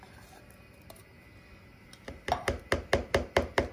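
A spatula is tapped quickly against a mixing bowl to shake off thick condensed soup: about ten sharp knocks in under two seconds, starting about two seconds in.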